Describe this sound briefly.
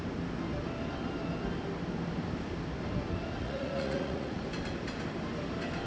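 Hanshin 8000-series electric train passing through a station at speed without stopping. A low steady rumble is heard as it approaches.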